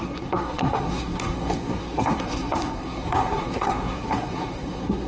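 Irregular light clicks and scrapes of a screwdriver turning out a T20 Torx screw from the plastic door-handle recess of a car door panel.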